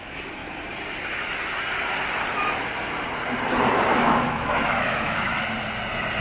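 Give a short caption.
A Jeep Cherokee SUV driving past on the street.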